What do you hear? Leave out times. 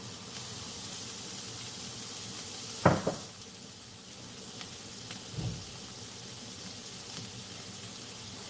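Diced carrot, bell pepper and onion sizzling steadily in oil in a frying pan.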